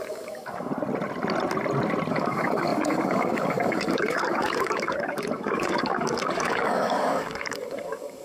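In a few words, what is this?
scuba bubbles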